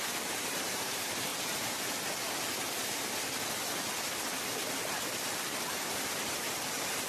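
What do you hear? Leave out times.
Muddy floodwater rushing down a street.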